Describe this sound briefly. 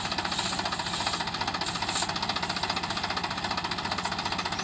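Sonalika DI 35 tractor's three-cylinder diesel engine running steadily under heavy load, pulling a sand-laden trolley hard enough to lift the tractor's front wheels off the ground.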